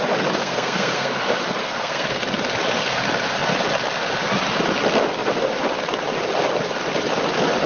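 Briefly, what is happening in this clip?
Helicopter flying in low and setting down close by, its rotor and engine noise loud and steady.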